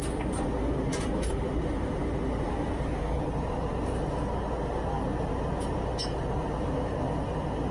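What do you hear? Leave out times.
Steady cabin noise of an Airbus A320 airliner in descent, the engine and airflow noise as heard from a window seat over the wing. A few light clicks and short knocks break through it.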